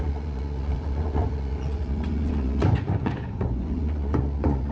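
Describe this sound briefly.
Rear-loader garbage truck's diesel engine idling with a steady hum, while plastic wheeled trash carts are tipped by hand into the hopper, knocking and banging against its rim in clusters.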